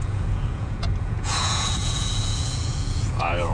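Car engine idling, a steady low rumble heard from inside the cabin. About one and a half seconds in comes a hiss of nearly two seconds.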